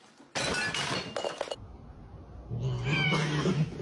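A brief loud clattering crash about half a second in, then a domestic cat's low, drawn-out yowl that steps up in pitch near the end.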